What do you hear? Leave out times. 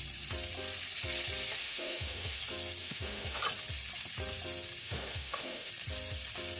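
Fish frying in hot oil in an open pan: a continuous sizzle, with a spatula now and then scraping and turning the pieces.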